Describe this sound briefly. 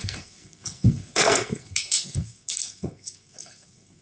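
Irregular clicks, taps and rattles of hand tools and plastic engine parts being handled in a car engine bay, in short clusters with pauses, as screws are undone and a plastic intake-side part is worked loose.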